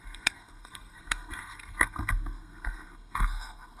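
Wind rumbling on the microphone with rustling and scuffing from outdoor handling, broken by two sharp clicks about a second apart near the start.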